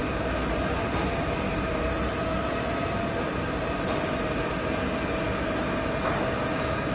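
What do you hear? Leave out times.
YC-2018DZ hot-air spiral duct welding machine running with a steady whine over an even mechanical hum.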